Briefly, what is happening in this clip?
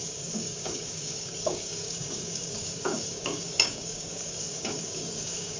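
Sliced red onions sizzling steadily in a nonstick frying pan. A wooden spatula stirs them, scraping and knocking against the pan now and then, mostly in the first two-thirds.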